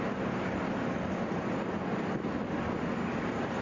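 Diesel engine of a large hydraulic mining excavator running steadily while its bucket digs into rock.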